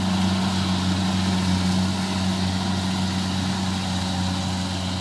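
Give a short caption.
Kubota rice combine harvester's diesel engine running steadily under load as it cuts and threshes rice, with a steady drone and a hiss from the threshing. The sound grows fainter as the machine moves away.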